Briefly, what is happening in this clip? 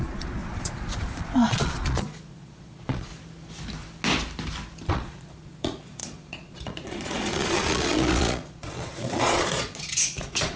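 A cardboard shipping box being opened and unpacked: a box cutter slitting the packing tape, cardboard flaps and plastic wrapping handled and crinkling, with repeated knocks and clicks as things are moved.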